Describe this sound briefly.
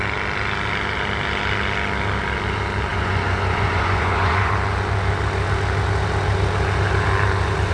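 Steady low drone of an idling engine that grows slightly louder.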